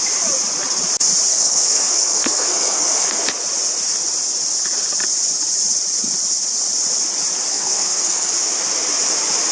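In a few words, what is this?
insects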